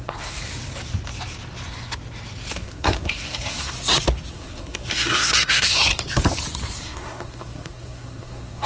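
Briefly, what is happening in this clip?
Glossy booklet pages being turned and handled: several soft papery swishes with light clicks and taps from fingers on the pages in between.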